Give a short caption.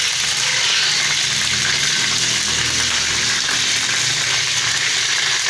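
Butterfly lizard meat frying in hot oil in a pan, a steady sizzle throughout.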